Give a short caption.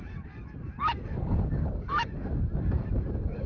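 A flock of geese honking overhead.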